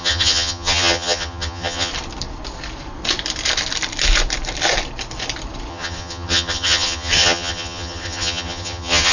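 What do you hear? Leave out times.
Panini Prizm foil card-pack wrappers being crinkled and torn open by hand, with cards handled between packs. The sound comes in faint, short, irregular bursts.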